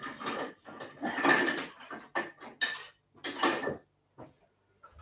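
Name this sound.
kitchen utensils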